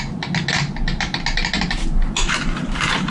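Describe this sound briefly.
Quick, irregular light clicks and taps, in clusters, of fingers handling wiring, connectors and plastic parts on an RC car chassis.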